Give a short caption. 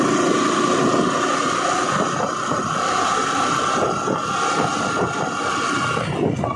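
Wind buffeting the microphone over the rumble of a moving vehicle on the road.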